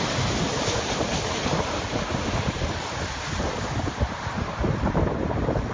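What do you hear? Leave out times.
Twin-engine jet airliner passing low overhead on a crosswind landing approach, a loud jet roar with a faint whine.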